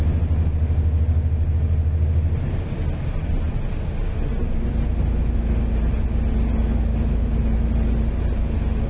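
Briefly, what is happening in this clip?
Moving bus heard from inside the cabin: a steady low engine and road rumble, its drone shifting in pitch a few times.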